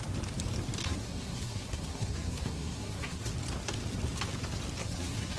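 Log fire burning: a steady low rumble of flames with scattered sharp crackles and pops from the wood.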